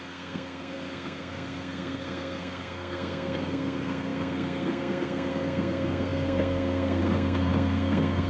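Harsco RGH20C rail grinder's diesel engines running with a steady hum as the coupled units roll slowly past, growing louder toward the end.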